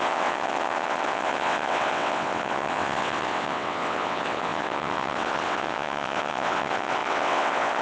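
Small Atlantic waves breaking and washing up onto a sandy beach, a steady rush of surf.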